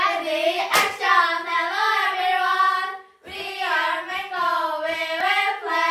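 Three girls singing together, with a single sharp hand clap about a second in and a brief break in the singing about halfway through.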